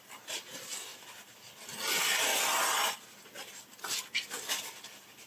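A paper towel rustling and slicing as it is drawn across the edge of a sharpened chef's knife, in a paper-cutting sharpness test. It comes as one burst of a little over a second near the middle, with faint paper-handling rustles before and after.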